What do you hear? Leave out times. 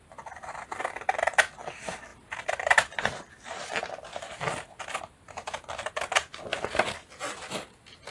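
Scissors cutting through printed paper in runs of snips, with the paper rustling as it is turned.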